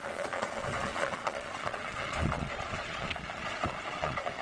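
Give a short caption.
Hot oil sizzling and spattering violently with beer in it: a loud, continuous crackling hiss full of small pops.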